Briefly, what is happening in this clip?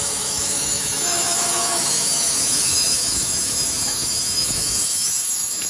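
Electric band sawmill running, its drive motor and band blade giving a steady hum with a hiss over it.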